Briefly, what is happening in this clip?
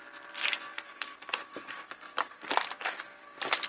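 Glossy slime with small plastic bits mixed in being kneaded and squished by hand, making irregular small wet pops and crackles.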